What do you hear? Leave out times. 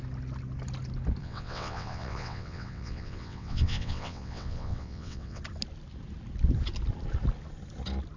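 Wind buffeting the microphone in irregular low gusts.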